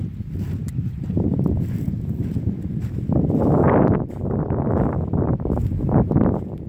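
Wind buffeting the phone's microphone: a gusty low rumble that swells loudest about halfway through and again near the end.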